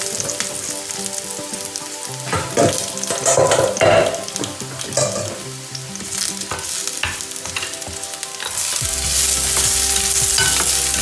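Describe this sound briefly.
Garlic and onion frying in oil in a stainless steel skillet, with a slotted spatula scraping and tapping the pan.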